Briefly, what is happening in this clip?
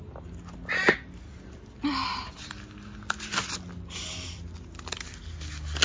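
A woman sobbing, with a few loud choked cries and gasping breaths between them.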